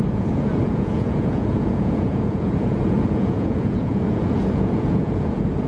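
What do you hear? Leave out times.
Airbus A220-300 cabin noise in flight: a steady low drone of engines and airflow that does not change.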